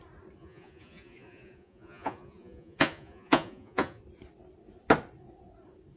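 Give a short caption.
Sharp clinks and knocks from hand work at the metal spindle of a wet-cement mould, about ten in irregular succession over a faint steady hum.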